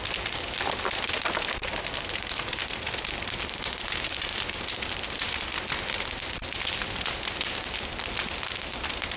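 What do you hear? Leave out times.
Bonfire of piled branches burning, crackling steadily with many irregular sharp pops.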